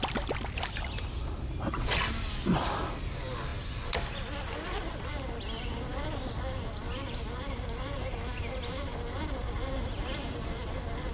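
Steady high-pitched drone of insects, with a run of quick ticks near the start and one sharp click about four seconds in.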